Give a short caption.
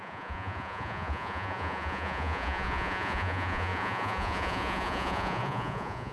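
A car driving past on the street.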